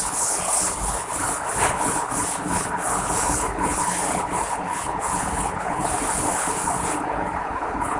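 Chalkboard duster rubbing across a chalkboard, wiping off chalk writing in quick repeated strokes, stopping about six and a half seconds in.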